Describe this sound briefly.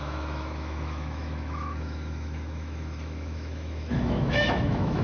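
Coach engine running steadily on the road.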